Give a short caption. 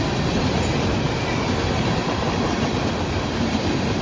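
Loaded coal cars of a long freight train rolling past close by: a steady, loud rumble and clatter of steel wheels over the rail joints, with a faint, steady high-pitched ring running beneath it.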